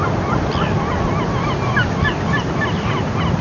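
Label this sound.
birds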